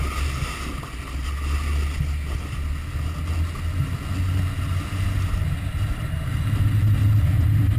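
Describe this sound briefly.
Wind buffeting the microphone of an action camera on a snowboarder riding downhill, over a steady hiss of the board sliding over snow.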